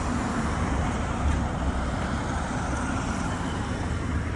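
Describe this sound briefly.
Town-centre street traffic.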